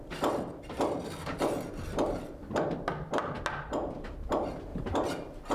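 Hammering: a steady run of hammer strikes, about two a second, each ringing briefly.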